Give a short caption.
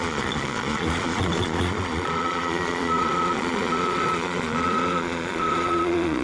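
John Deere compact track loader's diesel engine running under load while it pushes dirt, its note dipping and rising with the work. Its backup alarm beeps in three spells as it reverses.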